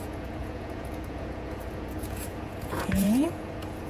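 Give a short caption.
Glue stick rubbed over paper and paper pressed down by hand, faint over a steady low hum.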